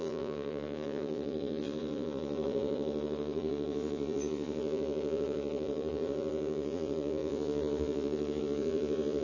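A motor running steadily with a fast, even pulse, cutting off abruptly near the end.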